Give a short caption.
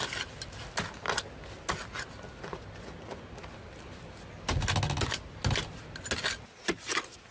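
Bamboo being worked by hand.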